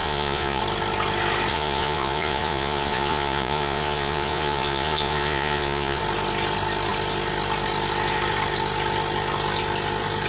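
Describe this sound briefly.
Aquarium pump running with a steady hum over the even wash of moving water, with a few faint clicks.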